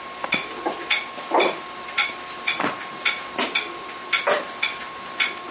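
A clock ticking faintly and evenly, about two ticks a second, over a faint steady whine. A few louder soft rustles and scuffles from puppies playing with toys on the carpet come in between, the loudest near the middle.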